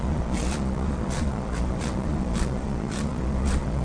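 Paintbrush dragged over stretched canvas in short, quick strokes, a nearly dry brush laying soft, watery acrylic marks for wood-grain texture. Faint scratchy swishes, about three a second.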